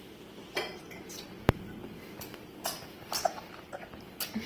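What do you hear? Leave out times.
A toddler slurping and sucking in strands of spaghetti.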